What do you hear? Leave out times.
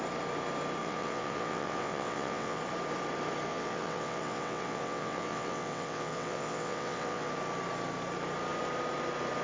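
Wood-Mizer portable band sawmill: its engine running low.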